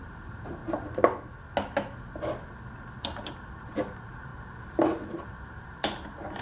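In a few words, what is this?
metal ingots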